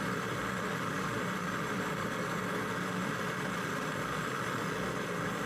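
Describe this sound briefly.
Handheld canister gas torch burning with a steady rushing hiss, its flame heating the joint while brazing a copper compressor pipe to an iron condenser wire.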